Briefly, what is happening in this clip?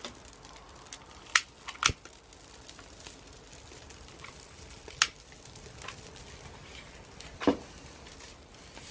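Small fire of driftwood and dry leaves being lit and catching, giving about ten sharp, scattered cracks and pops over a low steady background.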